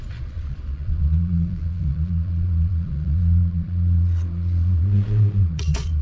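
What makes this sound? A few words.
vehicle engine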